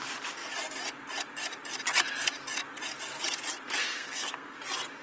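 A toothbrush scrubbing the solder side of a printed circuit board, making repeated, uneven scratching strokes.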